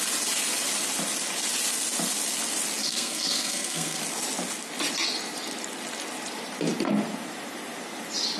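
Meat and tomato puree sizzling in a pan while a silicone spatula stirs, with a few light knocks against the pan. About three-quarters of the way through, a glass lid is set down on the pan with a loud clatter.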